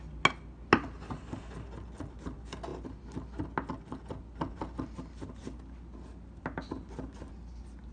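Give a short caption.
Chef's knife chopping and mincing preserved black beans on a wooden cutting board.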